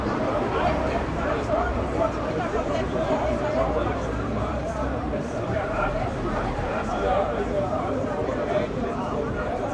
berlin, ohlauer straße: vor club - the city, the country & me: guests in front of the club
the city, the country & me: may 29, 2011